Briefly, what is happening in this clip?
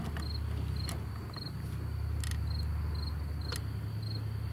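A cricket chirping in a steady rhythm of short, high chirps all at one pitch. A few sharp clicks come over it.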